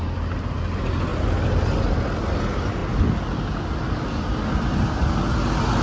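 Wind buffeting the phone microphone while riding a bicycle along a hill road, with road noise underneath. The rumble grows louder toward the end.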